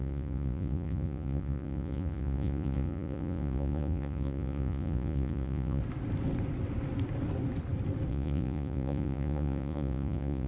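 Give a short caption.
Steady wind rumble on the microphone of a bicycle-mounted GoPro, mixed with tyre and road noise from the bike rolling along a paved bike lane, with a few faint clicks and rattles.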